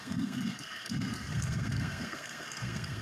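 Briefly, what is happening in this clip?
Low muffled bumps and rustling picked up by the lectern microphone, four short swells, over faint scattered clapping from the audience in a large hall.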